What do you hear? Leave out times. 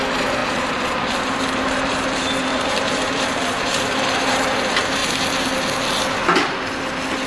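Submerged arc welding tractor running on a steel plate seam.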